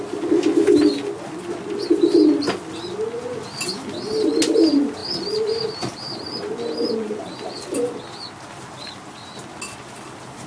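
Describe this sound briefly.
Young Birmingham roller pigeons cooing in repeated low phrases, with high thin chirps over the top.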